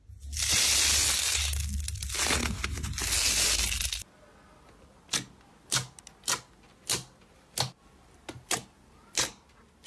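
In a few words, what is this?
slime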